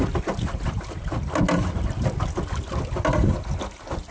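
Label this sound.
boat paddle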